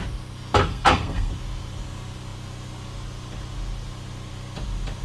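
Two sharp knocks on a wooden wall stud, about a third of a second apart, each ringing briefly, over a steady low hum.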